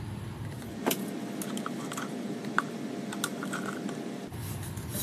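Steady background hum with a few faint clicks and taps of plastic pitchers and utensils being handled on a steel worktable, the sharpest about half a second in and again near the middle.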